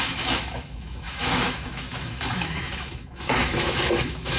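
Thin plastic carrier bags rustling as groceries are pulled out of them, with one sharp knock about three and a half seconds in.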